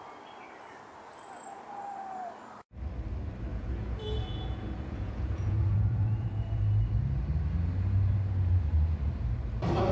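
For about three seconds a few short bird calls sound over a quiet outdoor background. After a sudden cut, steady road-traffic rumble takes over, growing louder about five and a half seconds in, with one brief high toot about three and a half seconds in.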